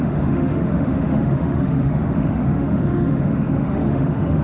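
Steady low-pitched cabin noise of an airplane in flight at cruising altitude, the engine and airflow noise heard from inside the cabin.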